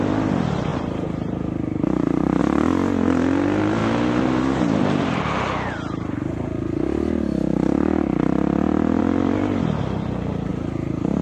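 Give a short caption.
Dirt bike engine being ridden hard, its pitch rising and falling over and over with the throttle.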